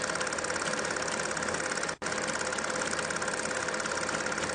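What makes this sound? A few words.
film projector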